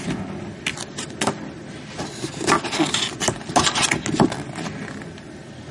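Paper sheets being handled, with irregular short crackles and rustles as they are lifted and moved.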